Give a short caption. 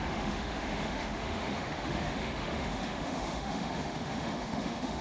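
Container freight train passing close by on a main line: there is a high steady tone as the locomotive approaches.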